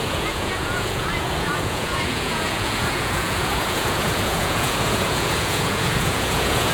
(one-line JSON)
{"title": "Altstadt, Bremen, Deutschland - bremen, domshof, fountain", "date": "2012-06-13 14:40:00", "description": "At the big city square domshof on a market day. The sound of the water spray of a modern fountain.\nsoundmap d - social ambiences and topographic field recordings", "latitude": "53.08", "longitude": "8.81", "altitude": "20", "timezone": "Europe/Berlin"}